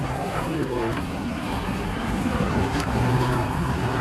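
Road traffic rumbling past, with voices chattering in the background; a steady low engine hum comes in near the end.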